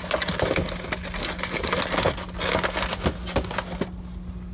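Plastic blister packaging on a carded action figure crackling and clicking as it is handled and pulled from a cardboard box among other packages, with several sharp knocks; the handling stops about four seconds in. A steady low hum runs underneath.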